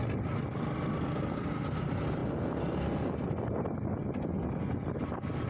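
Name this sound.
motorcycle engine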